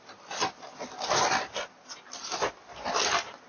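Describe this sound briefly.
Objects being handled at a kitchen counter: a string of short, irregular rustling and scraping noises.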